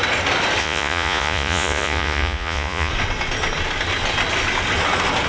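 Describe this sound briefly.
Double-stack container well cars of a freight train rolling past: a steady, loud rolling noise of steel wheels on the rails, with occasional clicks.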